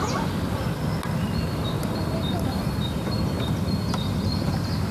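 Birds chirping, a run of short high notes through the middle, over a low steady rumble, with one sharp click a little over a second in.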